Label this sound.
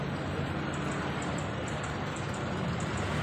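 ambience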